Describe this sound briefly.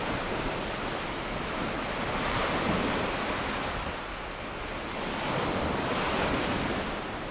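Small ocean waves breaking and washing up a sandy beach.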